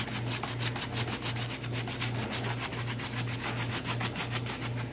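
Flat paintbrush scrubbing quick back-and-forth strokes of paint over the rough, textured surface of a paper clay pumpkin: a rapid dry scratching of about eight strokes a second that stops just before the end. A steady low hum runs underneath.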